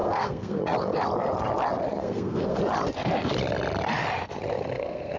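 Unas, the reptilian creatures of the TV show, growling and roaring: a run of creature calls with short breaks between them.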